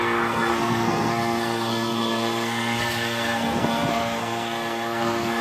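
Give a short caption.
A truck engine running steadily at a constant speed, loud and even.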